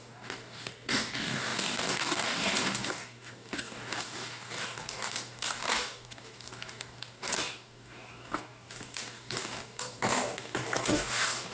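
Cardboard shipping box being opened by hand: packing tape ripped off in a long rasp about half a second in, then cardboard rustling and scraping with scattered sharp clicks and taps as the box is handled.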